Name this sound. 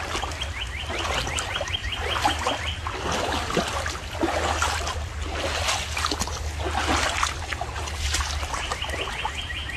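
wading water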